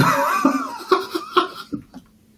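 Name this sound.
laughter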